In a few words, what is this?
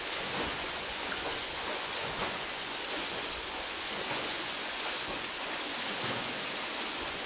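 swimmer splashing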